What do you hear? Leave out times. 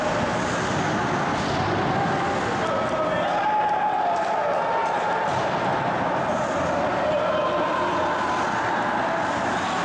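Ice hockey rink ambience during a game.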